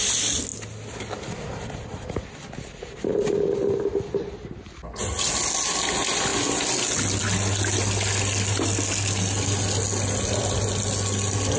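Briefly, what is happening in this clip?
Tap water running into a ceramic bathroom basin and splashing as the basin is scrubbed with a sponge under the flow.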